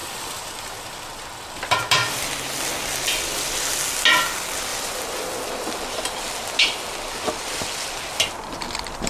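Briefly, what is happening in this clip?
Chunks of bison meat sizzling in a hot cauldron and being stirred with a metal ladle.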